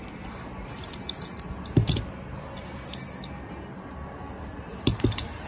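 A few sharp clicks and clacks from handling a retractable dog leash and its nylon tape, two louder ones about three seconds apart, each followed by a smaller click or two.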